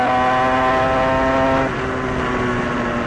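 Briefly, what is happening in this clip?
DRD dirt bike's small single-cylinder engine running hard under way, its revs held high with the pitch slowly climbing.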